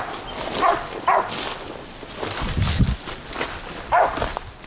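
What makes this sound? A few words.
dog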